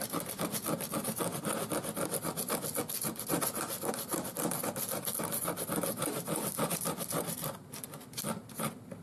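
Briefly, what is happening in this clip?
Metal putty knife scraping glued-down roadway material off a model railroad layout in rapid, rasping strokes, the glue softened with water and alcohol.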